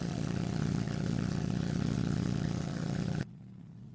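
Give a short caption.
Mazda RX-7 FD3S's two-rotor rotary engine, its original 13B twin-turbo, running steadily and loudly through a Fujitsubo exhaust, heard at the tailpipe.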